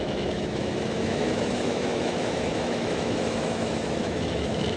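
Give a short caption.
Snowmobile engine running under way, heard from the rider's seat, its pitch rising and falling again and again as the throttle is opened and eased.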